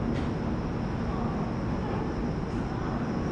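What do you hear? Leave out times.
LHB passenger coach of the Kashi Vishwanath Express rolling slowly along a station platform on arrival, a loud steady rumble of wheels on rail.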